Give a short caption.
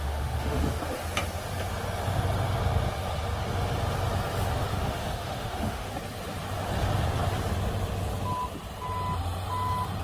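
Heavy diesel earthmoving machinery running with a steady low engine hum.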